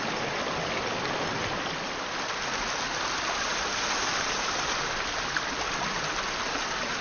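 Small, shallow mountain creek running steadily over a cobble and gravel bed.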